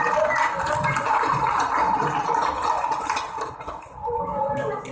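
Several voices shouting and laughing, loudest at the start and fading over a few seconds, with a few short sharp sounds near the end.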